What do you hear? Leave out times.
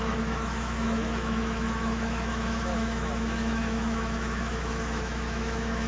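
Liberty Pumps ProVore grinder pump running steadily, shredding cloth and pumping the slurry out through its discharge pipe: a steady motor hum with a strong even tone.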